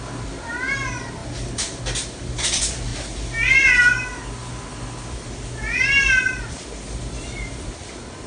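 Bengal kittens meowing: three short, high-pitched meows, each rising then falling in pitch, about a second in, at four seconds and at six seconds.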